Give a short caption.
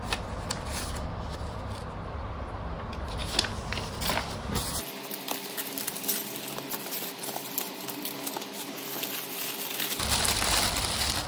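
Plastic packaging crinkling and polystyrene foam inserts rubbing and scraping as they are pulled apart by hand, with many small clicks and rustles.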